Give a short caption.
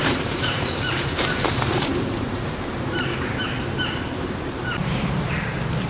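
A bird calling in short, rapidly repeated chirps.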